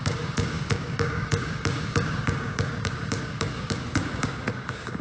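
Basketball dribbled low and fast with the left hand on a gym floor in a 'machine gun' dribbling drill: a quick, even run of bounces, about three to four a second, that stops near the end.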